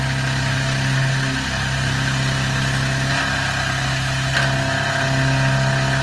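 CNC milling machine cutting a pocket in a mild steel jaw part with an end mill: the spindle runs with a steady hum and cutting noise.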